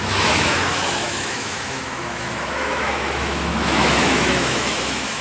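Two vehicles passing close by, one after the other: a loud rushing noise swells and fades about half a second in, then again a few seconds later with a deeper rumble, covering faint voices.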